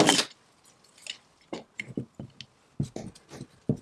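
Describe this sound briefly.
Threaded brass and cast-iron parts of an early-1910s L. J. Wing Hypress blower being unscrewed by hand.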